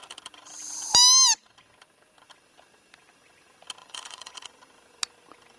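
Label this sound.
deer call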